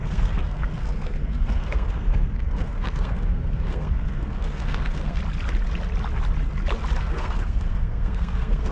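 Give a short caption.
Wind rumbling steadily on the microphone, with small estuary waves lapping and splashing against the bank in many short, crackling splashes.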